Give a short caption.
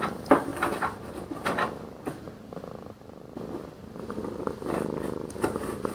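A domestic cat purring right at the microphone, with scattered clicks and rustles as fur and a petting hand brush against it.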